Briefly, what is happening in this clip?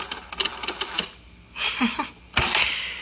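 The tape transport of a 1974 Superscope CD-301 cassette deck running in rewind, with quick, irregular mechanical ticking over a faint whir; the rewind seems to struggle.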